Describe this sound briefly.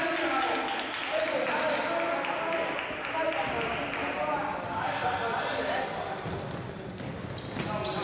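Basketball being dribbled and bounced on a gym court while players and the bench call out, in the reverberant space of a large indoor hall.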